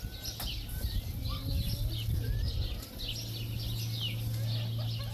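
Many small birds chirping repeatedly in short falling notes, over a low steady hum and rumble.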